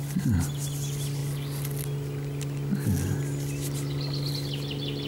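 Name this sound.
bird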